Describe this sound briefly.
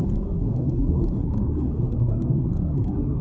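A car on the move: a steady low rumble of engine and road noise, unchanging throughout.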